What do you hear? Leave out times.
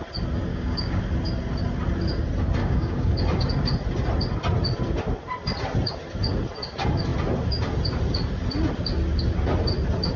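Engine and road noise of an open-backed vehicle on the move.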